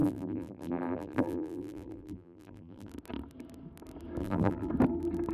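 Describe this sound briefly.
Vehicle engine idling with a steady low hum, overlaid by frequent sharp clicks and knocks.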